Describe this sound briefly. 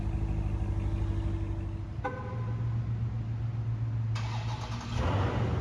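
V8 engines of a Corvette C7 Z06 and a Dodge Challenger Scat Pack idling with a deep, steady rumble. It comes in several spliced clips.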